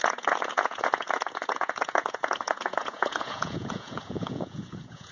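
A group of people clapping, the applause thinning out and dying away about three seconds in.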